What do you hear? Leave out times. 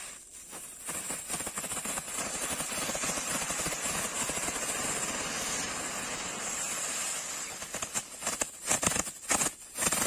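Small ground firework (a 'stone' cracker) burning with a steady hiss as it throws sparks and smoke.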